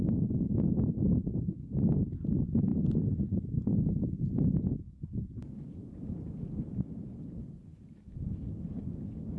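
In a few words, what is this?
wind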